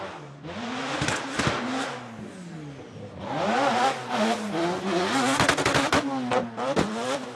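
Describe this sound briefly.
Twin-turbo four-rotor 26B rotary engine in a Nissan Silvia S15 revving up and down over and over through a smoky drift and donuts, with tyres squealing and several sharp cracks from the car.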